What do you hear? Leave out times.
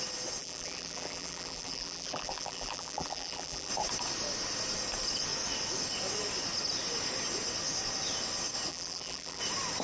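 A steady, high-pitched chorus of insects.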